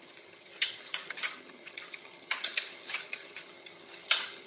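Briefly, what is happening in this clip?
Siberian Husky gnawing a rawhide bone.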